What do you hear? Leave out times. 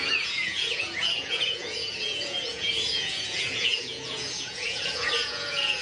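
Many caged birds calling at once in a bird market: a dense, overlapping chorus of high chirps, trills and squawks that never lets up.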